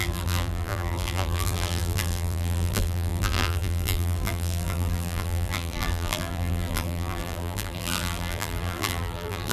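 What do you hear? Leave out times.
Green-mussel pancakes (hoi tod) sizzling in oil on a large flat griddle, with a metal spatula repeatedly scraping and clacking against the griddle as the pancakes are turned. A steady low rumble runs underneath.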